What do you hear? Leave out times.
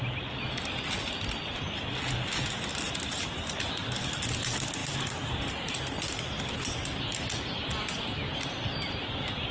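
Sharp metallic clicks of tent pole sections snapping together as the poles are assembled.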